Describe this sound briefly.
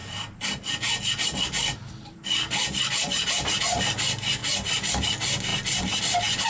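Hacksaw cutting off the solid tip of a horn in rapid back-and-forth strokes.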